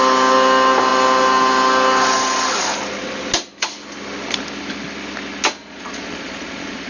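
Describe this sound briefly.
Small gasoline engine of lawn equipment running at high throttle.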